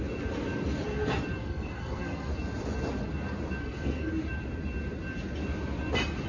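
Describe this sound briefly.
Freight train cars rolling past at a grade crossing: a steady rumble of steel wheels on rail.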